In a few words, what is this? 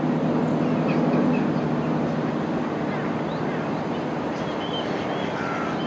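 birds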